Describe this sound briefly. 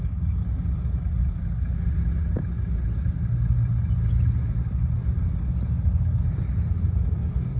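A steady low rumble with a few faint clicks.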